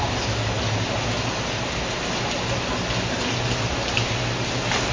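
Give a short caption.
Steady rushing hiss of running water from the shop's aquarium filtration, with a few light crinkles as a plastic fish bag is handled.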